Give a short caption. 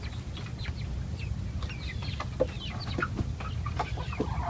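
Chickens clucking, with short calls scattered throughout and three louder bursts of calling.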